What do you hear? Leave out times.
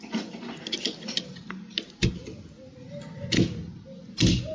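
Plastic clicking as a new rear wiper blade's clip is worked onto the Skoda Octavia III's rear wiper arm.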